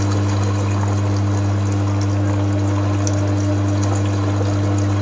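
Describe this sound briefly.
Front-loading washing machine drum tumbling a heavy load of wet linen: water sloshing over a steady motor hum, with a few light clicks.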